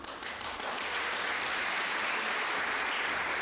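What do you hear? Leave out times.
Audience applauding.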